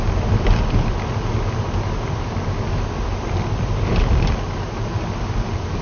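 Car driving on a rough, potholed road, heard from inside the cabin: a steady low rumble of tyres and suspension, with a few brief clatters from bumps about a second in and again about four seconds in.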